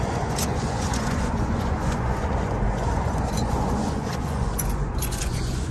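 A bunch of keys jangling in a hand, with a few small metallic clicks, over a steady low rumble of vehicles.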